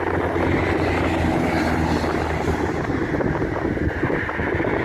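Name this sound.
jet airliner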